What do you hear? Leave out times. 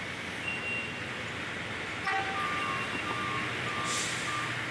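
Hi-rail maintenance-of-way truck's diesel engine running steadily as it rolls along the track, with short intermittent warning beeps.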